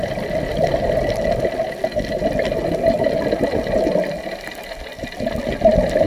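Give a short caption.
Scuba diver's exhaled bubbles from the regulator, heard through an underwater camera housing.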